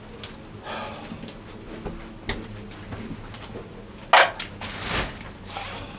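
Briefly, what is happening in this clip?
Scattered small knocks and rustles of someone moving about in a quiet room.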